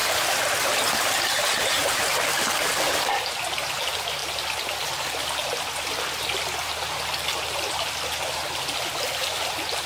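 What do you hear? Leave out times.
Shallow stream trickling and rushing over rocks, with a few knocks of a knife against a cutting board as pork is sliced.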